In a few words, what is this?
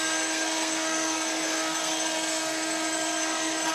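router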